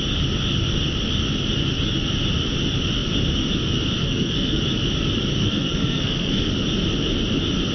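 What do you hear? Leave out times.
Dense night chorus of frogs calling from rice paddies, a steady, unbroken high trill.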